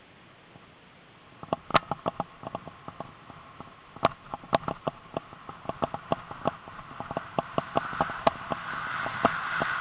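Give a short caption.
Mountain bike rattling and clattering over a rough trail: bursts of quick sharp knocks as it hits bumps, with quieter coasting stretches between.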